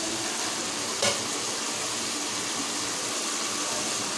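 Curry masala sizzling steadily in oil in a kadhai while being stirred with a spatula. There is a sharp knock about a second in and another near the end.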